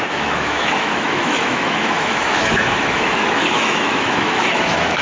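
Shallow river rushing steadily over rocks and stones, a constant even rush of water.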